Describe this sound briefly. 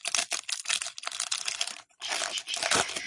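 Baseball trading cards being handled and slid past one another: a dense run of quick clicks and rustling.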